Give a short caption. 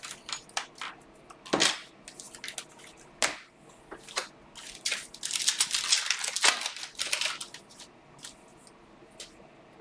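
Stiff, glossy Panini Optic football cards handled and flipped by hand: sharp clicks and snaps as cards are tapped and flicked, with three bursts of rustling as cards slide across one another while a stack is shuffled through.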